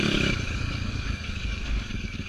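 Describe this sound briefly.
2004 Yamaha YFZ450 quad's single-cylinder four-stroke engine running hard under load, its pitch rising and falling as the throttle is worked, with the chassis clattering over the dirt trail, heard close from a camera on the handlebars.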